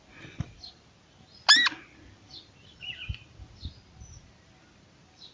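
Parakeet giving one sharp, rising screech about one and a half seconds in, with faint short chirps scattered around it and a few soft knocks.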